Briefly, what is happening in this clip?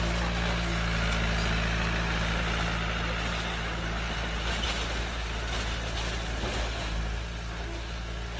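Heavy earthmoving machinery's diesel engine running steadily, its pitch and level rising a little now and then, with a few knocks and clanks.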